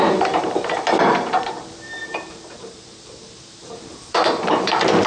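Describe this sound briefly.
Metal clanks and knocks as pipe is set in the vise of a JET horizontal metal-cutting band saw.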